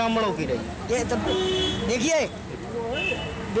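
A man speaking Hindi, talking continuously.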